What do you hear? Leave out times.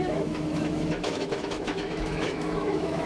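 Hydraulic excavator's diesel engine running with a steady hum.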